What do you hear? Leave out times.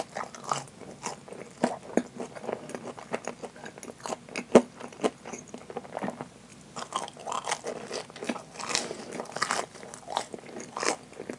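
Crunchy biting and chewing of deep-fried curry bread, its crisp breadcrumb crust crackling in the mouth in many irregular clicks, with louder bursts of crunching several times.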